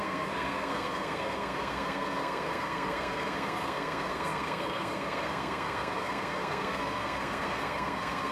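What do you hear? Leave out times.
Sanriku Railway 36-100 series diesel railcar running at speed through a tunnel. It makes a loud, steady rumble with a constant mid-pitched drone throughout.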